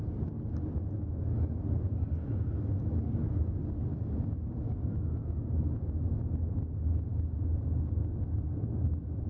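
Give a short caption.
Mersey ferry's diesel engines running steadily with a deep hum, heard from the open deck, with wind buffeting the microphone.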